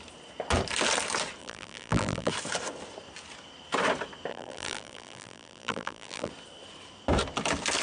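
Rotten wooden floor in a fiberglass boat hull being broken up and torn out: irregular cracks, crunches and knocks of splintering wood, busiest near the end.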